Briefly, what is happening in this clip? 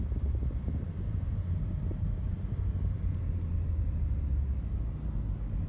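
Car engine and road noise heard from inside the cabin while driving, a steady low rumble whose pitch dips slightly a few times.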